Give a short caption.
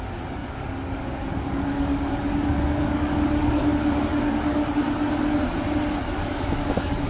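EP07 electric locomotive hauling a passenger train passes close by.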